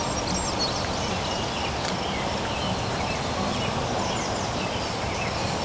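Small birds chirping short, high, down-slurred calls over and over across a marsh, over a steady rush of wind on the microphone.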